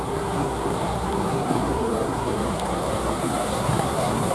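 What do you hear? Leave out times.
Ocean surf breaking in a steady wash, with wind on the microphone and the low running of fishing-boat engines underneath.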